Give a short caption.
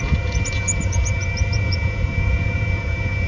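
Homemade egg incubator running with a steady hum of several constant tones over a low rumble. Three short bursts of rapid, very high-pitched chirping come and go.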